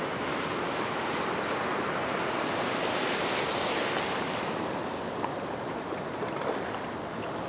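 Small surf breaking and washing through shallow water, a wave's wash swelling to its loudest about three and a half seconds in.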